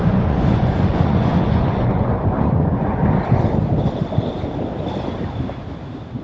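Loud rush of vehicle and road noise that starts suddenly and dies away over the last few seconds.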